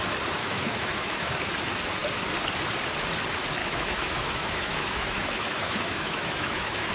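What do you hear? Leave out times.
A small waterfall splashing down a rock face into a shallow stony stream: a steady, even rush of water, more hiss than rumble.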